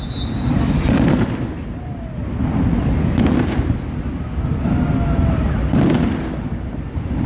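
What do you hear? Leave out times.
Fireworks shells bursting in the air.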